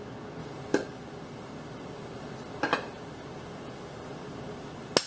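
Hammer blows on metal, driving a mower deck spindle assembly together: three sharp strikes about two seconds apart, the middle one a quick double hit, each ringing briefly.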